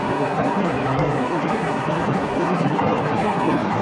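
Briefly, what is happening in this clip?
Inside a semi-truck's cab while driving: a steady drone of engine and road noise, with a faint whine that drifts slowly in pitch and scattered light rattles.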